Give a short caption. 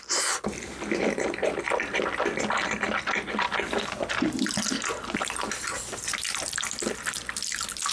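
Close-miked eating of creamy spaghetti.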